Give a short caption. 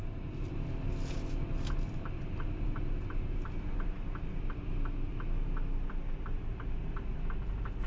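In-cab sound of a Mitsubishi Fuso Super Great heavy truck on the move: a steady engine and road rumble. Over it runs an even ticking like a turn-signal indicator.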